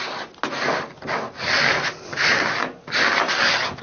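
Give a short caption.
Plastic squeegee dragged in repeated strokes over wet transfer tape and vinyl lettering on a magnet sheet.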